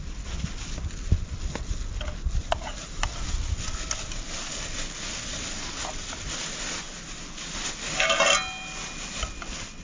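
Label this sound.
goat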